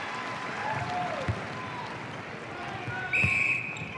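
Arena crowd cheering and applauding a goal in a netball match. About three seconds in, a short, loud, single-pitched blast on the umpire's whistle signals the centre pass restart.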